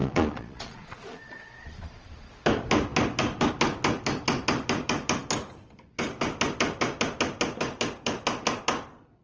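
Hammer nailing a small metal hinge onto a wooden plank shutter: a few blows, then two fast runs of light taps, about six a second, each about three seconds long with a short break between, stopping about eight and a half seconds in.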